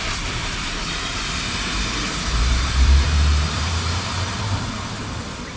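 Garden hose spray nozzle hissing steadily as it is set to a light misty spray. A low rumble swells about two and a half seconds in, the loudest part, and comes back near the end.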